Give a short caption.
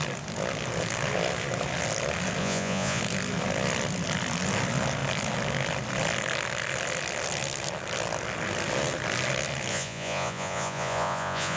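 Overlapping engines of several racing quad ATVs running hard, forming a continuous engine drone.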